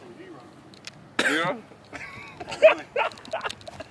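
Men's voices: a sudden short, loud cry about one and a half seconds in, then indistinct talking and laughter.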